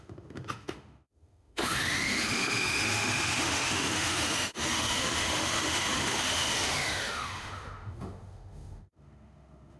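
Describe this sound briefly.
Plastic parts click into place.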